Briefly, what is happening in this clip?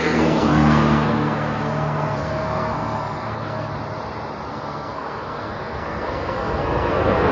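Jet airliner's engines running through a takeoff roll in the distance.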